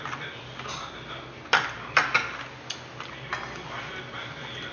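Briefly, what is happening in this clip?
Metal spoons and chopsticks clinking against stainless steel and earthenware bowls while eating: scattered sharp clinks.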